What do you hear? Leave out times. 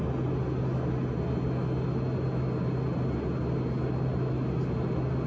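Cabin noise of an Embraer ERJ-145 regional jet in flight: a steady low hum from its rear-mounted turbofan engines under a constant rush of airflow.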